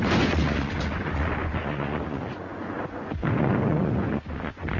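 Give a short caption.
Artillery shelling.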